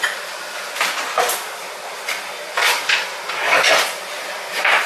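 Kitchen clatter: about half a dozen light knocks and clinks spread over a few seconds as things are handled at the counter, drawers and dishes.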